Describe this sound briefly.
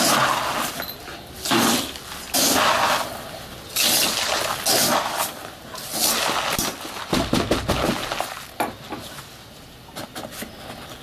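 Hard firework stars clicking and clinking against each other and the cardboard as they are packed by hand into a cylindrical paper shell casing, with rustling paper and a rattle of black burst-charge granules. Many short clicks, irregular and uneven in loudness.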